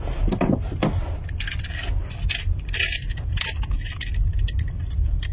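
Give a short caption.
Switch-box repair bracket and its screw handled and fitted by hand onto a plastic wall switch panel: scattered light clicks and small metallic rattles.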